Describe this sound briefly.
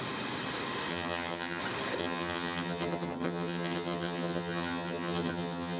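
Train hauled by an 071 class diesel-electric locomotive running along the line: a steady loud rumble of wheels on rails.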